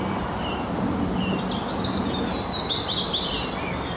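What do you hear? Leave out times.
Small birds chirping and twittering.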